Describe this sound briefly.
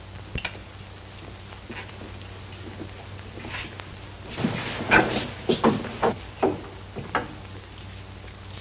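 A jail cell's barred iron door being unlocked and opened.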